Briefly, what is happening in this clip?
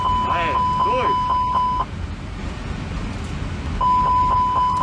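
Airbus A321 cockpit fire warning, the continuous repetitive chime, set off by a fire-panel test.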